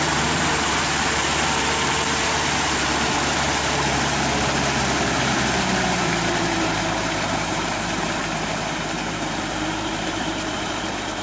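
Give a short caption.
Kubota M6040 tractor's diesel engine running steadily while the tractor works a flooded rice paddy on steel cage wheels.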